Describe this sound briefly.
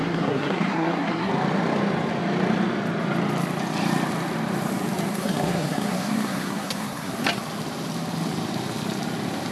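Laotian pancake frying in oil on a vendor's flat griddle.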